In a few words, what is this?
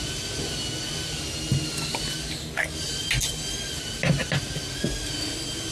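glue pot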